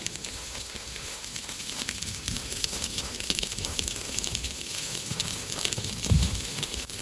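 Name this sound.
grass fire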